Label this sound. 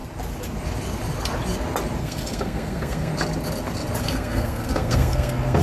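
kitchenware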